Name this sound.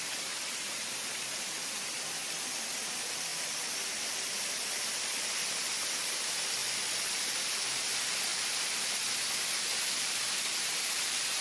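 waterfall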